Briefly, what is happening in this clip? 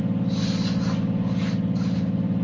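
Steady hum of a household electric flour mill (atta chakki) running. Soft irregular clicks and pats come from hands kneading dough in a steel bowl.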